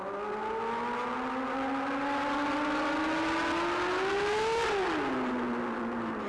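A motor whining, its pitch rising steadily for about five seconds, then dropping sharply and holding lower before cutting off near the end.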